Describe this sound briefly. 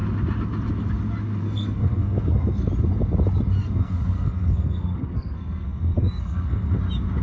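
Bulldozer's heavy diesel engine running steadily under load, with its pitch and level dipping and rising again a couple of times.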